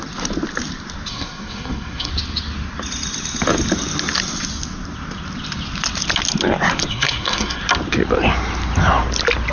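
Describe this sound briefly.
Irregular clicks, knocks and rustles of hands working long-nose pliers to unhook a small bass, with fishing gear bumping on the plastic kayak hull.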